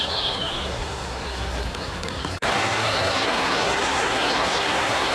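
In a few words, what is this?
stream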